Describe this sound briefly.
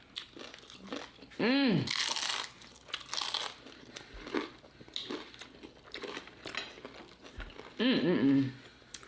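Close-miked crunching and chewing of hard-shell tacos: many small crisp cracks, with a few louder bites.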